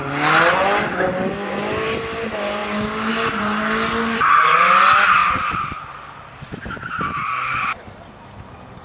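Small car drifting: engine revving high, rising in pitch, with tyres squealing. The sound cuts abruptly about four seconds in to a louder, sharper tyre squeal, then about seven and a half seconds in drops to a faint engine.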